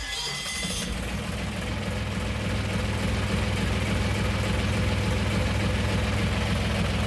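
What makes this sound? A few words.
diesel engine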